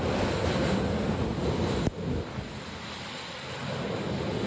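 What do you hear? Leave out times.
Toei Oedo Line linear-motor subway train pulling into an underground platform and braking to a stop: a continuous rumble of wheels and running gear with a motor whine whose pitch shifts as it slows.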